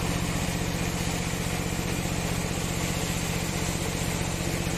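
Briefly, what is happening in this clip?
Sawmill band saw running with a steady motor hum.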